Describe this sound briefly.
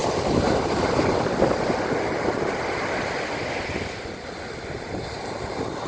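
Ocean surf.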